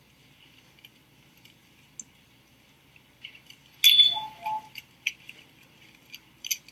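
Mostly near silence, with faint clicks of small objects being handled on a table. About halfway through there is a brief louder crackle and clatter, followed by scattered clicks.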